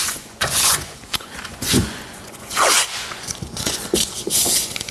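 Blue masking tape being pulled off the roll in several short rasping strips and rubbed down by hand onto a Harley-Davidson saddlebag lid.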